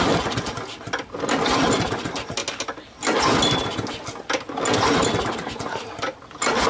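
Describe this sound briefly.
John Deere 14SZ walk-behind mower's small primer-start engine running on its freshly cleaned carburetor.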